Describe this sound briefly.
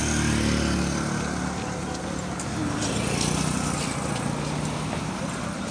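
Street sound of a group run.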